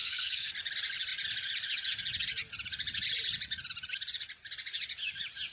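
Birds chirping in a dense, continuous high-pitched chorus, with single falling chirps picking out of it in the second half.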